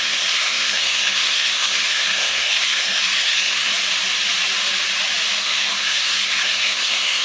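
Small waterfall pouring steadily onto a hippopotamus standing beneath it: a constant, even hiss of falling and splashing water.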